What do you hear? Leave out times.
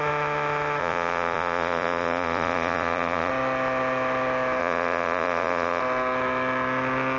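Model airplane's motor running steadily, heard from a camera on the wing.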